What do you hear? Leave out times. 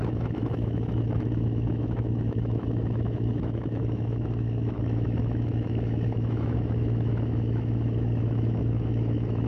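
Engine of the small boat carrying the recorder, running steadily under way: a loud, even drone with a deep hum.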